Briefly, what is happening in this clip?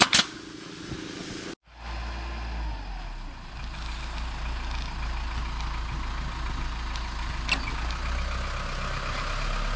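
A pneumatic nail gun fires about half a dozen nails into plywood sheathing in quick succession.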